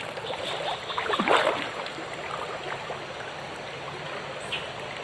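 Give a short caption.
Small forest stream trickling.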